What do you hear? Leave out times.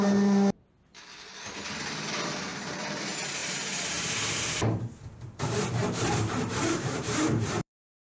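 Hand strokes of an auto body putty file scraping and shaving cured epoxy along a plywood boat's sheer edge.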